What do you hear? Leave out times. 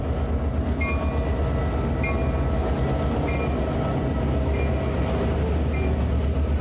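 Norfolk Southern GP38-2 locomotive passing close by, its EMD 16-cylinder two-stroke diesel making a deep pulsing rumble.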